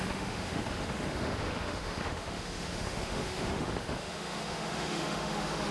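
Camera drone's motors and propellers buzzing, with wind on its microphone; about four seconds in the sound settles into a steady hum.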